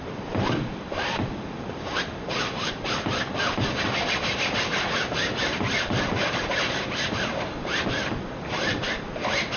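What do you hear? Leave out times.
Paintbrush scrubbing oil paint onto canvas: a dry, rasping rub in quick, repeated back-and-forth strokes.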